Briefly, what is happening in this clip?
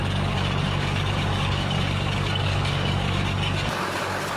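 Old tractor engine running at a steady speed, driving a New Holland wire-tie square baler through its PTO shaft as it picks up and bales hay.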